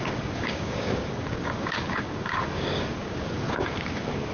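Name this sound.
plastic housing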